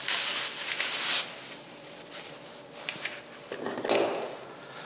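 Hard plastic paint racks handled and fitted together on a tabletop: a rustle and scrape in the first second and a half, faint small ticks, then one sharp plastic click about four seconds in as one rack knocks into another.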